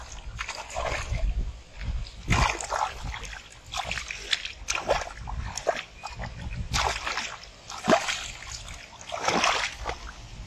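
Irregular splashing and sloshing in shallow muddy water as a large fish thrashes at the surface and a person wades and grabs at it with bare hands and feet, the splashes coming in uneven bursts every second or so.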